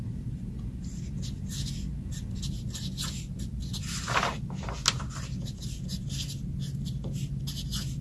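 Sharpie permanent marker writing on paper, faint, in short irregular scratchy strokes, with one sharp tick about four and a half seconds in. A low steady hum runs underneath.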